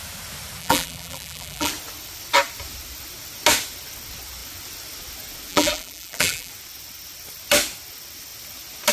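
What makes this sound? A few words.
tool strikes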